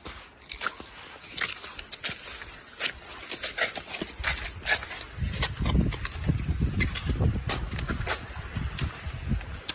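Footsteps in wet, melting snow and mud: irregular crunches and squelches of boots on slush. A low rumble joins about halfway in.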